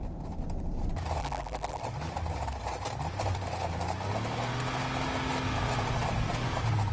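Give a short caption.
Many hooves galloping on pavement as a herd of deer runs, with a car engine revving over it, its pitch rising and falling several times.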